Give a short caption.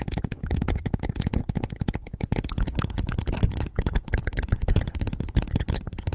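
Fine white granules in a green plastic cup, pressed right against the microphone.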